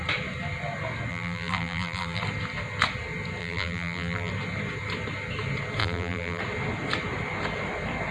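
A person biting into and chewing a slice of pizza: faint mouth smacks and small clicks every second or so over a low steady background.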